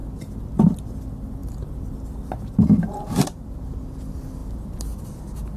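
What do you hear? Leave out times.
A man's mouth noises after eating, lip smacking.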